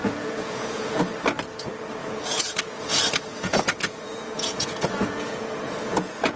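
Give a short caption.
Automated metal-forming machinery making car air-conditioning condenser parts: presses and strip-feed rollers running with a rapid, irregular series of clicks and knocks.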